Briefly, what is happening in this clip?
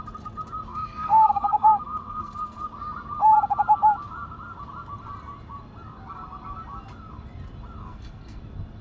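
Zebra dove (perkutut) cooing.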